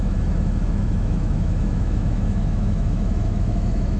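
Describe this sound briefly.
Helicopter in flight, heard from inside the cabin: a loud, steady drone of rotor and engine, with thin, steady whining tones above it.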